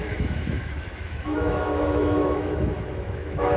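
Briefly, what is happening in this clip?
Amtrak Downeaster passenger train's air horn sounding as the train pulls away.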